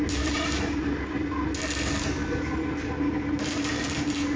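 Electric arc welding on a steel door frame: the arc crackles and sputters in three bursts, each under a second long.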